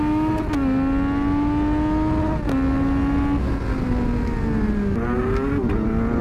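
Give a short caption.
Sport motorcycle engine accelerating hard up through the gears.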